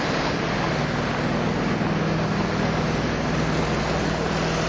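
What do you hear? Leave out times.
Loud, steady mechanical din of the steam-powered sawmill at work.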